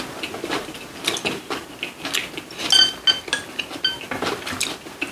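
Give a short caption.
Cutlery clicking and clinking against dishes at the table, with some chewing.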